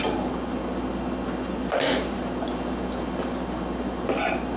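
A toddler eating with a plastic fork: a few short soft clicks and taps, the loudest about two seconds in, with smaller ones near the end.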